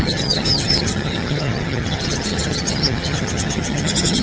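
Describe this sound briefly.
Vinous-throated parrotbills calling: repeated groups of three or four short, high, slurred notes, mixed with a fast rattling chatter.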